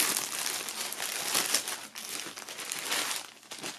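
Clear plastic poly bag crinkling and rustling as a T-shirt is pulled out of it, with a louder crackle of the plastic about four seconds in.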